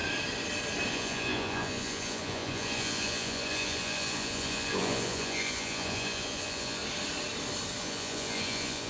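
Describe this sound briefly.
Steady din of foundry machinery, broken by two abrupt cuts, with several steady whining tones over a constant rushing noise.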